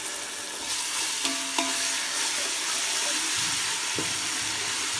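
Ginger-garlic paste sizzling in hot oil among golden fried onions in a stainless steel pot, stirred with a steel ladle that scrapes and clinks against the pot a few times.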